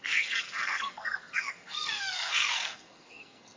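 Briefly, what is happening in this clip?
A colony of birds that nest in hanging woven nests, calling together: waves of loud, varied chattering and squawking calls with quick sliding notes, broken by short lulls.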